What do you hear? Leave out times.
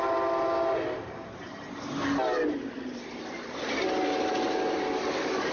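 Passing train's locomotive horn sounding a multi-note chord.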